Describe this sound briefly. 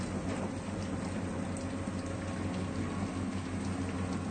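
Komatsu PC200 hydraulic excavator's diesel engine running steadily as the machine works in the mud, a constant low drone with a broad hiss over it.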